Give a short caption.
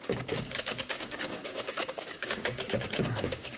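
Whisk beating fast against the side of a bowl: a rapid, steady clatter of clicks as oil is whisked by hand into mayonnaise.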